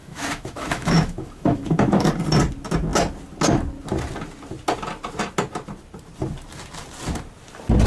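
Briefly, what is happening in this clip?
Irregular knocks, thunks and rustling as a Greenworks cordless electric snow shovel is handled, unboxed from its cardboard packaging and put together, with boots stepping on snow and a wooden floor. The shovel's motor is not running.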